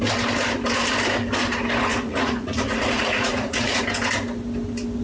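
Irregular rustling and scraping of food and packaging being handled close by, a quick run of short rough noises, over a steady low hum.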